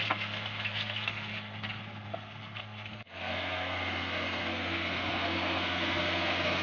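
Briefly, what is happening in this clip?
Tractor diesel engine running steadily while pulling field implements through dry soil.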